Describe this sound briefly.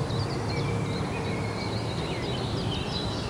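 Songbirds singing.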